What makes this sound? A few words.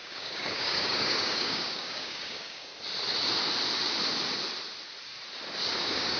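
sea waves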